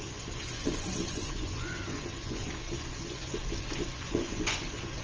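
Sliced onions sizzling in oil in a pot as they sauté: a steady hiss with faint scattered crackles. One sharp click near the end.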